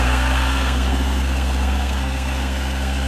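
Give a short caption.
Massey Ferguson MF50E backhoe's Perkins diesel engine running steadily.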